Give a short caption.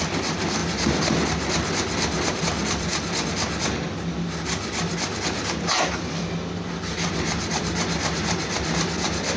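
Chef's knife rapidly slicing cucumber into thin shreds on a plastic chopping board: a fast, even tapping of the blade against the board, broken by a few short pauses and some louder knocks.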